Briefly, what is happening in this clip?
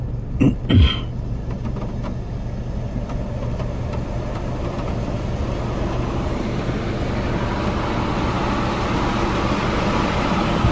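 On-board Premier dryer blowers of an Istobal Flex-5 touchless car wash running, heard from inside the car.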